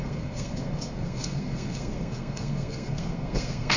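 Hands kneading and squeezing soft, sticky cold porcelain clay, giving faint irregular rubbing and squelching scratches, over a steady low hum. Near the end a louder scrape as the clay is pressed and dragged across a stainless steel surface to pick up crumbs.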